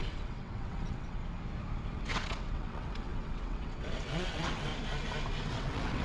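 Steady road and wind noise of a car being driven slowly, heard from inside the cab, with faint voices underneath and a short knock about two seconds in.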